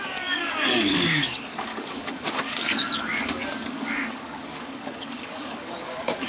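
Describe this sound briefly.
Young pigeon squabs squeaking as they are picked up by hand, short high chirps coming in little groups, with some wing flapping and rustling.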